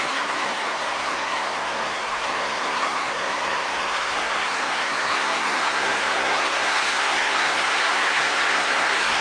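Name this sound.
wind in leaves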